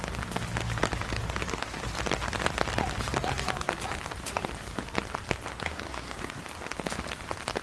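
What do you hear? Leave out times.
Steady rain pattering on wet paving and puddles: a dense, even patter of drops.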